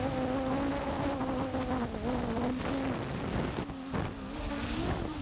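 Quadcopter drone's motors and propellers humming, the pitch wavering and dipping now and then as it manoeuvres.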